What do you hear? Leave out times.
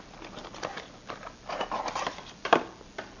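Cardboard packaging and a bundled camera power cable being handled, with quiet rustling and crinkling and light taps and clicks.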